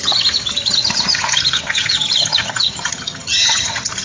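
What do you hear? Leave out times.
A flock of whistling duck ducklings, nearly four weeks old, peeping continuously. Their high, thin chirps overlap, some coming in quick runs.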